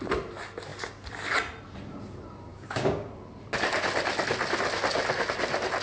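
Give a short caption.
Pre-workout powder scooped out of a tub and knocked into a plastic shaker bottle: a few separate knocks and clicks.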